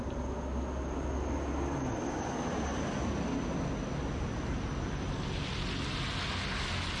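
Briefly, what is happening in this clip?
Road traffic.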